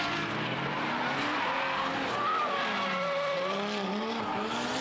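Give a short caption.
Drift car engines revved hard and repeatedly up and down as the cars slide sideways through a corner, over steady skidding tyre noise.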